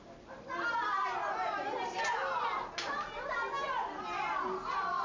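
Women's high, excited voices talking over each other in a lively greeting, with a couple of short sharp clicks near the middle.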